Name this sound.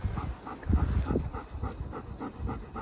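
dog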